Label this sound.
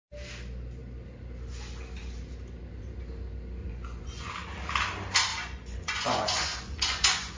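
clinks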